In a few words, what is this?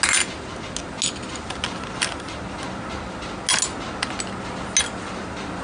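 reel parts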